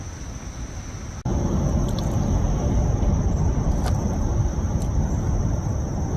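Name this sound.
insects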